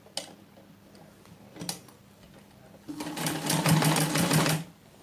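Black domestic sewing machine stitching a seam in green cotton fabric: a few light clicks, then a short run of under two seconds of rapid, even needle strokes a little past the middle.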